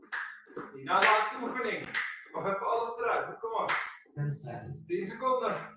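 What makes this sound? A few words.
hand claps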